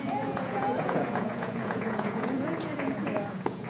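Indistinct chatter of several people talking at once, with scattered light clicks and knocks.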